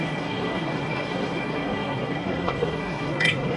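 A truck's diesel engine idling steadily, with a short squeak a little over three seconds in as a scrubber rubs on the side mirror.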